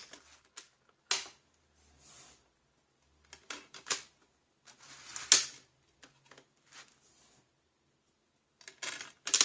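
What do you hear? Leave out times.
Plastic DVD disc trays and discs being handled: scattered sharp clicks, clacks and short rustles as the discs are pressed and lifted off their hubs.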